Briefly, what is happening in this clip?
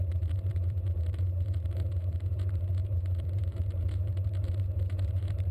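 Steady low rumble of wind buffeting and road vibration picked up by a handlebar-mounted GoPro on a bicycle moving along a wet road.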